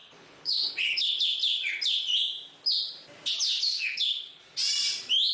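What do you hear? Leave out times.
Golden-fronted leafbird (thanh tước) singing to call its flock.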